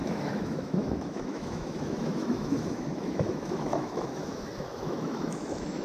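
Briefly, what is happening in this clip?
River water rushing and splashing steadily around an inflatable kayak in a rocky stretch of rapids, with wind buffeting the microphone.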